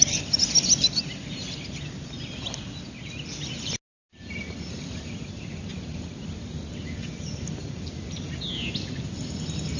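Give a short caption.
Birds chirping and calling over a steady low hum.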